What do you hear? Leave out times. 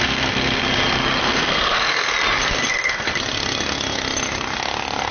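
Electric breaker (jackhammer) with a chisel point hammering continuously into a concrete floor, breaking out a square that has been saw-cut into segments.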